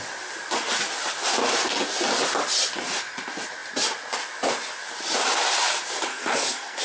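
Bare skin, hands and legs shifting and sliding on a vinyl-covered folding gym mat: irregular rustles and scuffs with a few short sharp taps.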